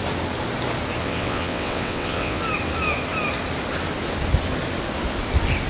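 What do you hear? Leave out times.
Forest ambience: a steady high-pitched insect trill.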